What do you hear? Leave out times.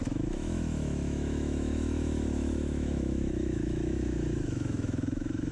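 KTM EXC-F four-stroke single-cylinder dirt bike engine running as it is ridden.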